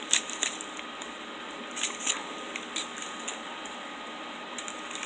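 A few faint crinkles and soft clicks of a clear plastic food wrapper being handled around a nougat bar.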